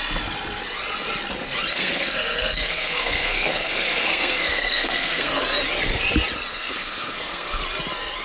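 A 1:10 scale RC rock crawler's electric motor and gear train whining as it crawls over rock. The whine wavers up and down in pitch with the throttle and is loudest through the middle. A few knocks of the truck against the rock come through, the sharpest about two-thirds of the way in.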